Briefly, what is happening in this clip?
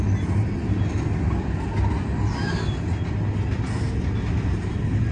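Freight train of tank cars rolling past a grade crossing: a steady rumble of the cars and their wheels on the rails.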